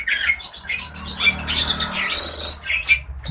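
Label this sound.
birds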